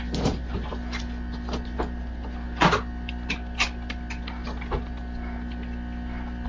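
Steel chain links of a tractor-tire traction device clinking and rattling as they are handled and hooked on the tire. The clinks come at irregular times, the loudest about two and a half seconds in, over a steady low hum.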